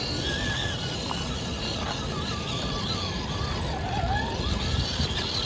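Electric motor and geared drivetrain of a Traxxas TRX-4 RC crawler whining as it climbs over rock, its pitch wavering and dipping with the throttle, over a steady low rumble.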